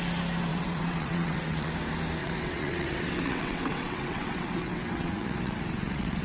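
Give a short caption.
Town street traffic: cars driving slowly past, their engines and tyres making a steady rumble that swells and fades.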